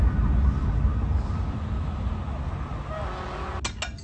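City traffic ambience: a deep rumble of traffic that slowly fades, with a siren wailing faintly in the distance. A short sharp clink comes near the end.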